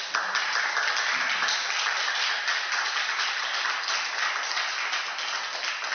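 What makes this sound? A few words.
applause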